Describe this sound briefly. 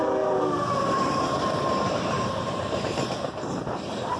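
CSX freight train approaching: the diesel locomotives' low rumble and a steady high whine grow louder.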